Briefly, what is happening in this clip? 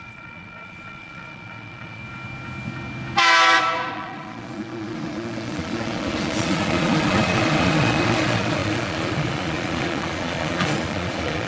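Tasrail Goliath cement train passing a level crossing.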